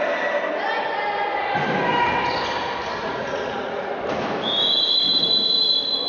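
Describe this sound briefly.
Handball game in a large, echoing sports hall: voices shouting and calling out over the handball bouncing on the wooden floor.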